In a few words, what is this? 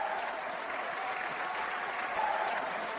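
audience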